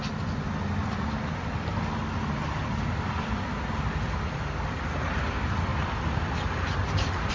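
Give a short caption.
Pomeranians rolling and rubbing on dry grass.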